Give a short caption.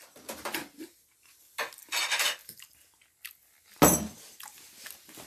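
Plates and cutlery clattering on a table in irregular bursts.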